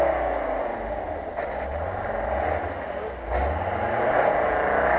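UAZ-469 off-roader's engine revving in surges under load as it drives through deep snow, its pitch rising and falling: a strong surge at the start, a dip in the middle, and another rise about three seconds in.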